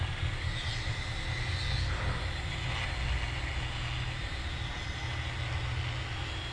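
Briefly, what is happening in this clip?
Small electric motor of a handheld rotary glue-removal tool running steadily, a low hum with a thin higher whine, as its tip works old adhesive off a phone's frame.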